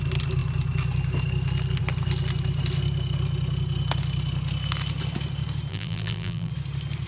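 Nissan Patrol Y60 engine running steadily at low revs as the 4x4 crawls through mud and brush, with scattered sharp cracks of branches and twigs snapping against it. The engine grows slightly fainter near the end as the vehicle moves off.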